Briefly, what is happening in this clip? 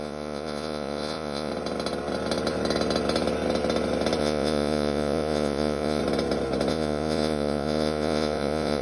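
Water-cooled Zenoah two-stroke engine on a GoPed Sport scooter being blipped over and over.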